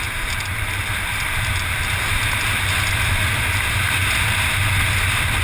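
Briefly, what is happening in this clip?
Wind rushing and buffeting over the camera microphone, with a steady rumble and crunch of wheels rolling fast over a loose gravel track.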